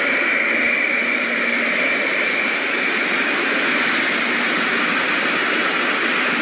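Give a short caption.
Rain falling steadily on foliage, a constant even hiss.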